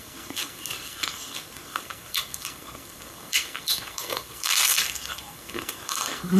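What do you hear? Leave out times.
Close-miked biting and chewing of crispy fried corn hard-shell tacos.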